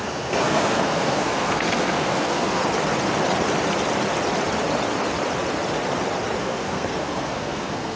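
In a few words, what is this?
stream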